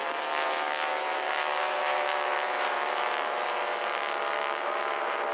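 Boeing Stearman biplane's radial engine and propeller droning steadily as the aircraft flies over in an aerobatic display.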